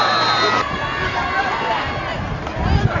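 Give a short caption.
Spectators at a football game shouting and cheering during a running play, many voices overlapping.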